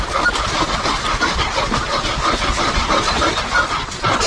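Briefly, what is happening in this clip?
Mountain bike riding along a dirt forest trail: tyre and drivetrain noise with low wind rumble on the camera.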